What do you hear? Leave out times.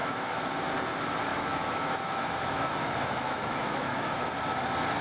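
Class 150 Sprinter diesel multiple unit moving through the station, a steady diesel engine and transmission drone with faint whines that slowly shift in pitch.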